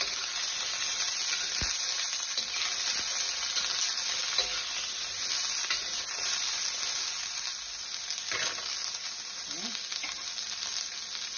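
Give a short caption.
Broccoli stems sizzling in a very hot wok with a little peanut oil: a steady frying hiss, with clicks and scrapes of a metal utensil stirring them against the pan.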